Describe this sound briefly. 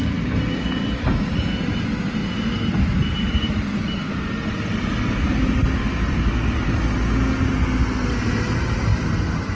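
Diesel engine of a Claas Scorpion 741 telehandler running steadily as it works.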